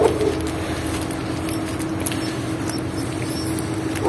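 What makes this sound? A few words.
puppy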